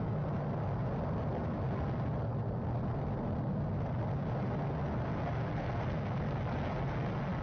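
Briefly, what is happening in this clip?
Cumbre Vieja volcano erupting: a loud, steady, deep rumble without a break.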